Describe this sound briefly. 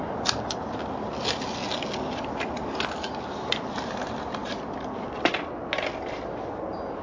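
Small-parts handling: scattered clicks and light rustles as a package of replacement door-latch cable clips is opened and the small metal and plastic pieces are handled, over a steady background hiss.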